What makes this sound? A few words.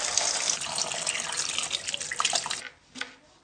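tap water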